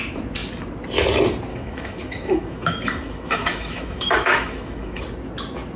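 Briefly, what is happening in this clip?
Spoons and chopsticks clicking and scraping against ceramic bowls as two people eat.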